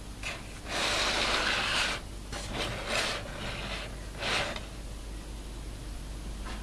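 Hands handling a metal Blu-ray steelbook case, fingers rubbing and sliding over it in a few scraping swishes, the longest about a second in. A light click comes near the end.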